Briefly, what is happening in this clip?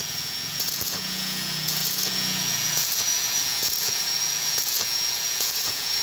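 Stick-welding arc on thin-walled galvanised square tube, a steady crackling hiss with regular sharp pulses in it. A thin, steady high whine sits over the arc.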